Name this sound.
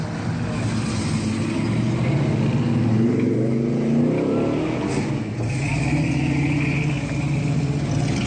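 car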